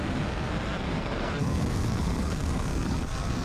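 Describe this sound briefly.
Soyuz-2.1a rocket engines firing at liftoff: a loud, continuous rushing rumble strongest in the low range.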